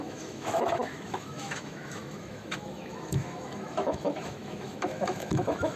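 Chicken clucking: a louder call about half a second in, then runs of quick, short clucks in the second half, with a few sharp clicks between them.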